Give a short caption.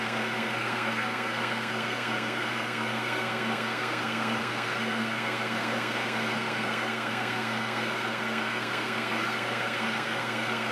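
Metal lathe running steadily, turning down a 12L14 steel bar with a light skim cut: an even machine hum with several steady tones that does not change.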